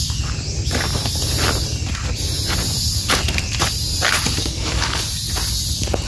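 Footsteps on dry ground, irregular and unhurried, with a steady high insect drone in the background.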